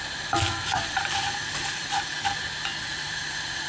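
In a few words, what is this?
frying pan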